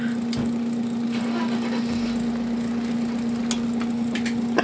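IBM Selectric III typewriter's electric motor running with a steady hum, with a few light clicks.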